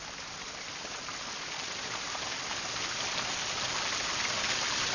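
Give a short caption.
Rushing water fading in from near silence and swelling to a loud, even wash.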